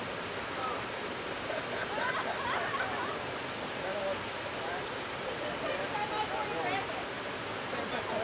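A small waterfall tumbling down rocks into a pool, a steady unbroken rush of water. Faint voices rise over it a couple of times.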